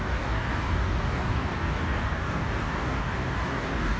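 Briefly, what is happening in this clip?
Jet noise from an Airbus A320neo's CFM LEAP-1A turbofans as the airliner passes overhead at altitude: a steady, even roar that holds its level throughout.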